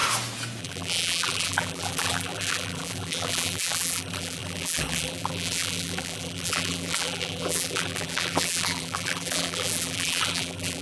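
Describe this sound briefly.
A grizzly bear cub and a goldendoodle wrestling on a tile floor: irregular scuffling with scattered sharp clicks of paws and claws on the tiles.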